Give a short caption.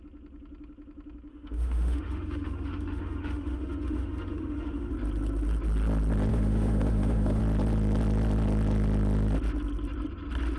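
ATV engine running, heard close up from the front rack, with some knocks and rattles.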